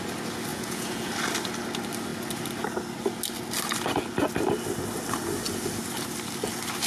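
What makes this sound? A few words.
leaf litter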